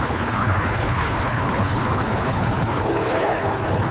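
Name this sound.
freight train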